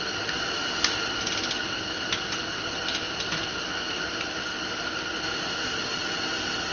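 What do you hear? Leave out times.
Wrench working the cap on top of a Yamaha WR250F front fork during reassembly.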